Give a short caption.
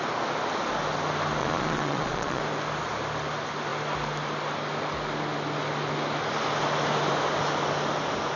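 Ocean surf breaking and washing up a shallow beach: a steady rushing wash that swells and eases with the waves, with irregular low thumps underneath.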